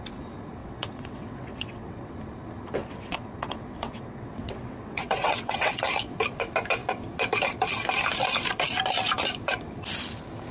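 Kitchen utensils clinking and scraping against dishes and a pot. A few faint clicks come first, then about halfway in a dense run of quick, irregular clatter lasts around four seconds.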